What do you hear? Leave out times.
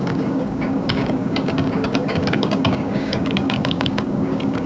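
Computer keyboard typing: quick keystrokes in irregular bursts with short pauses between them. A faint steady hum runs underneath.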